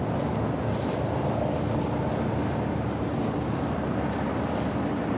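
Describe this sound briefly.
Steady low rumble of ships' engines across the harbour, from the tug and the tall ship passing under power, with a few faint ticks.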